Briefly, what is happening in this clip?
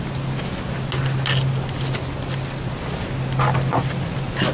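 Scattered sharp metallic clicks and clinks as a pulley puller and its bolts are handled and fitted onto a power steering pump pulley, over a steady low hum.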